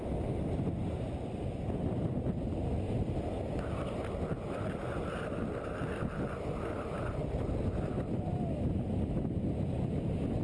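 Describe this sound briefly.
Wind blasting the camera microphone at downhill longboarding speed, over the rumble of longboard wheels rolling on asphalt; a steady, loud rush throughout.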